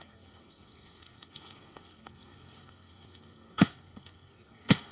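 Two sharp chops about a second apart near the end, a blade striking the base of a sapling to cut it down for a wooden stick; before them only a faint outdoor background.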